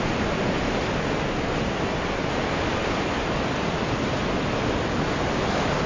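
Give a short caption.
Ocean surf washing onto a sandy beach: a steady rush of noise that swells gently a few times.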